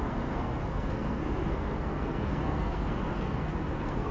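Tall ship's diesel engine running under way, a steady low rumble.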